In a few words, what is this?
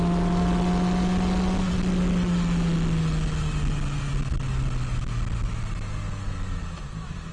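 motorcycle engine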